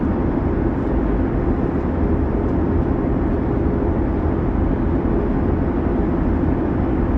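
Steady low rumble of outdoor background noise, with one sharp click near the end.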